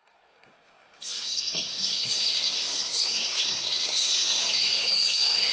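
A chorus of many small birds chirping and twittering in quick, overlapping high calls. It starts abruptly about a second in, after near silence, and grows slightly louder.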